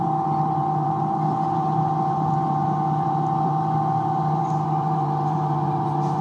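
A motor ship's engine running steadily at cruising speed, heard from inside the wheelhouse: an even, low drone with a steady high whine over it.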